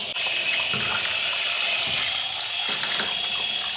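Water running steadily from a sink tap over a paint sprayer part held under the stream, splashing into a stainless steel sink as the paint is rinsed out.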